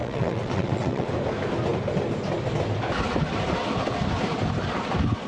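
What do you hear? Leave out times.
Steam-hauled passenger train running, heard from aboard a coach: the steady rumble of wheels on the track with the clickety-clack of the wheels over rail joints.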